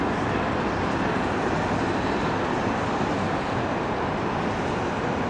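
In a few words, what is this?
jet airliner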